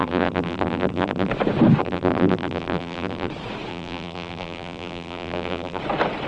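Horse-drawn wooden wagons rolling over rough ground: a dense rattle of wheels and harness with a few louder creaks, fading as the wagons move away.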